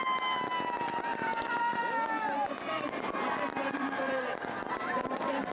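Dense, rapid crackle of firecrackers going off over a crowd shouting and cheering in celebration. One long, high, held cry or horn note stands out for about three seconds near the start.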